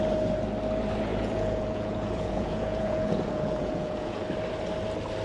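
NewPort Vessels NK300 3 hp electric kayak outboard running steadily under way, a constant whine over the rush of water along the kayak's hull.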